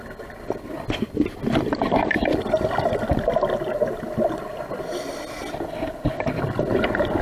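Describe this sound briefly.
Scuba regulator breathing heard underwater.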